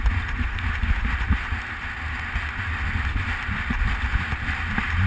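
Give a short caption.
Wind buffeting a GoPro's microphone on a fast-moving recumbent bicycle, a heavy low rumble over the steady hiss of tyres rolling on asphalt, with a few light clicks.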